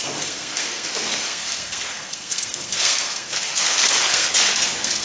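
Flip-chart paper rustling and crinkling as its large sheets are handled and turned, louder from about three seconds in.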